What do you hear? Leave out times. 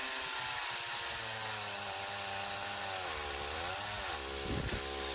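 Chainsaw running under load in an Alaskan chainsaw mill, ripping lengthwise through a large ash log.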